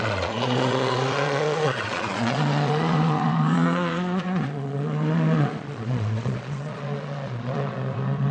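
Škoda Fabia Rally2 Evo rally car's turbocharged four-cylinder engine at full throttle on a gravel stage. The engine note repeatedly climbs and drops through quick gear changes. Loose gravel hisses and sprays from the sliding tyres underneath.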